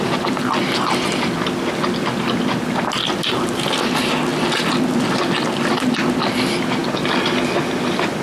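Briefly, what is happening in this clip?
Close-miked eating sounds: biting into corn on the cob and chewing, with many short crunches and wet mouth clicks scattered throughout.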